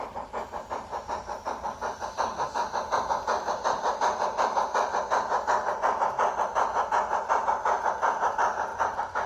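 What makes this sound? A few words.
model locomotive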